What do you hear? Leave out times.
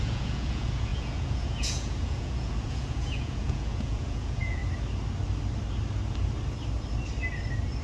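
A motor vehicle passes.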